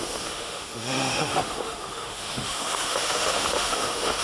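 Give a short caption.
Snowskate deck sliding over packed snow: a steady rough scraping hiss, broken by a few dull thumps.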